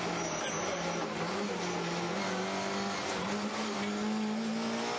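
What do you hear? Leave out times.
Lada VFTS rally car engine heard from inside the cabin at full stage pace, revving up through the gears with quick drops at each shift.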